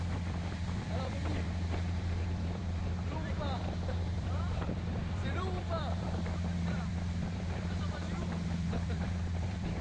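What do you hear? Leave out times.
Motorboat engine running steadily at speed, a loud low hum, with wind buffeting the microphone and water rushing past the hull.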